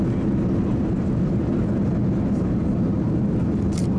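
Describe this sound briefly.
Cabin noise of an Airbus A340-300 rolling on the runway after landing: a steady low rumble of engines and wheels, with a few light clicks.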